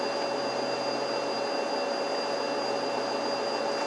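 Steady machine hum with a few constant whining tones over it, unchanging in level throughout.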